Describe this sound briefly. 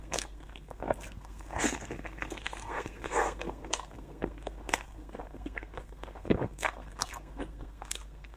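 Close-miked eating sounds: a person biting into and chewing soft cream-filled roll cake, with many short wet smacks, clicks and some crunch.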